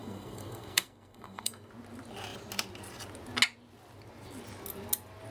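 A handful of sharp clicks and clinks, about five spread over several seconds, as conures work a small hanging metal chain toy with their beaks and feet on a metal perch.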